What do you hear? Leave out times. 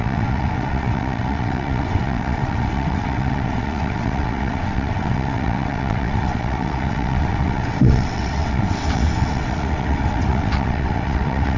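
Steady rumble of a moving train heard inside a couchette car: wheels rolling on the rails.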